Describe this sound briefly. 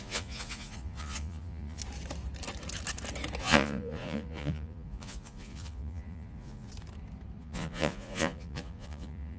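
Clear plastic shrink-wrap crinkling and tearing as a wrapped book is handled and unwrapped.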